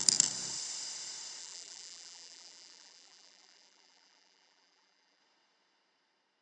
Sound effects > Other
My own sound clicking effect with some reverb and delay
guess2, guess1, guess